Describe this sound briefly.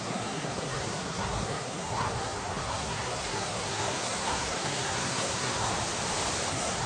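Steady rushing of strong wind.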